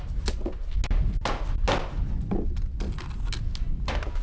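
Gunfire from other shooters: sharp reports in quick, uneven succession, several a second at times, over a low rumble of wind on the microphone.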